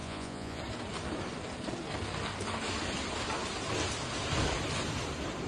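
Hydraulic excavator demolishing a wooden building: a continuous clatter and crunch of splintering timber and falling debris over the machine's engine, heaviest about four to five seconds in.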